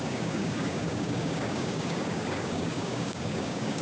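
Steady hiss of background room noise, with a single short click about three seconds in.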